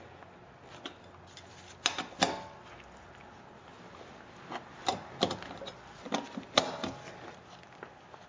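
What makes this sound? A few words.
socket wrench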